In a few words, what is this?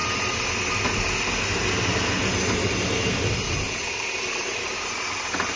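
bus engine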